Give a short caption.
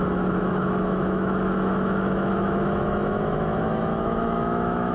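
Motorcycle engine running under way at a fairly steady speed, its pitch slowly rising and falling.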